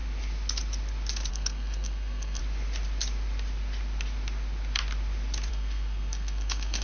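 Computer keyboard being typed on: sparse, irregular key clicks in small clusters as numbers are entered, over a steady low hum.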